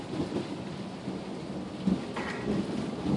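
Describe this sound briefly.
Steady rain falling through a thunderstorm, with two rolls of thunder rumbling up and fading.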